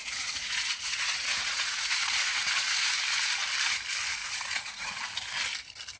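Tin foil crinkling and scrunching without a break as it is folded in several layers around a salmon fillet, stopping near the end.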